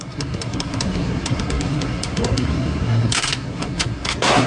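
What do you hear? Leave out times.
Gunfire on an indoor shooting range.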